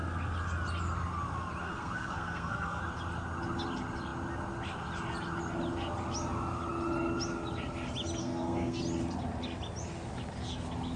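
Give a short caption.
A siren wailing slowly down and up, over a low steady hum, with small birds chirping briefly and often.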